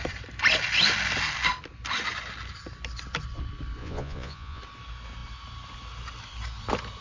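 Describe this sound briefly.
Losi Baja Rey RC trophy truck's brushless motor on a 3S LiPo whining as it is throttled.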